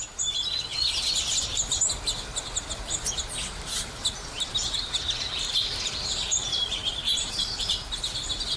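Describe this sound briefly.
A flock of house finches chirping continuously in high, quick notes.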